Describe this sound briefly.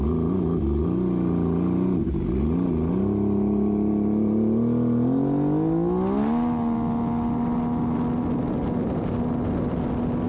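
Turbocharged jet ski engine running with the throttle going up and down.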